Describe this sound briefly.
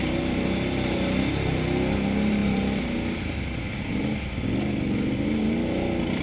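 Can-Am Outlander XMR 1000R ATV's V-twin engine running on a muddy trail.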